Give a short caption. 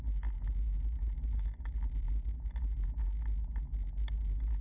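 Wind buffeting the camera microphone: a steady, heavy low rumble with no clear engine note.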